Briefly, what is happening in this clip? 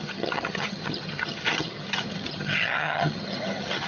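Large knife cutting through a watermelon's rind and prying the fruit apart: a run of small sharp clicks and crackles.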